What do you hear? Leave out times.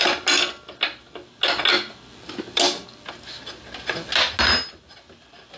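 Metal wrench clinking against a small portable generator's spark plug and engine as the plug is loosened.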